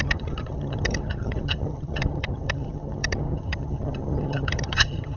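Wind rumbling on the microphone, with scattered light metallic clicks and rattles as an AR-15 rifle is handled.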